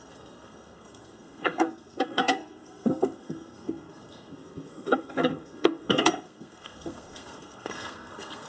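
Chrome toilet flush handle being worked by hand: a series of sharp metallic clicks and clinks with a short ringing tone, between about one and a half and six seconds in.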